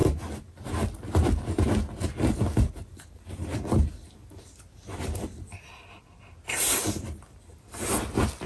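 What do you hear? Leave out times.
A Shiba Inu pawing rapidly at a pillow with both front paws, its head pressed into it: bursts of scratchy rustling, on and off with short pauses.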